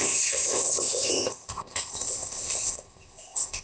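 Rustling and a few light knocks as a backpack is swung onto the shoulders and its straps settled.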